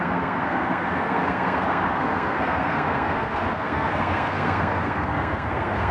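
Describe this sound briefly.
Class 399 tram-train running toward and past on its track.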